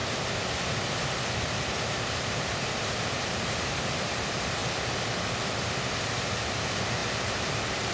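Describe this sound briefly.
Waterfall: water plunging over rock ledges into a pool, a steady, even rush.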